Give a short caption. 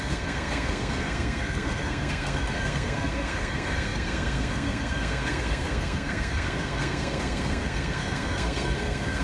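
Open-top coal hopper cars of a freight train rolling steadily past on steel rails: a constant low rumble with wheel clatter, over a thin steady wheel squeal.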